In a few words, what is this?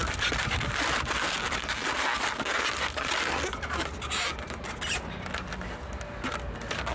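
balloons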